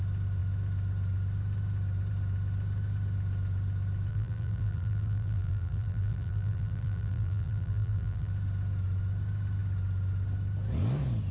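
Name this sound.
motorcycle engine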